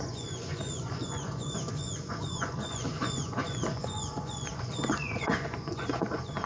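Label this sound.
chicken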